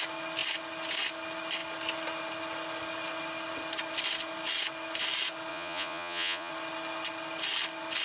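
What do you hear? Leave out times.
Wire-feed arc welder laying short stitch and tack welds on a car's steel floor pan.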